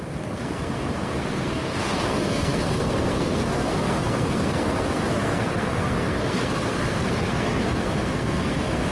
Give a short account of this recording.
Sound of the waves, On the beach, Zoom H2n MS+XY